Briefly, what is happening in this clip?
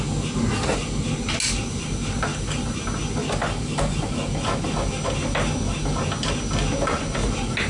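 Small precision screwdriver working the door screws on the plastic body of an RC scale truck: a run of small, irregular ticks and clicks.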